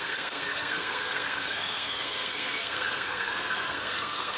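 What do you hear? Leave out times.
Onions frying in olive oil in a pot: a steady sizzle.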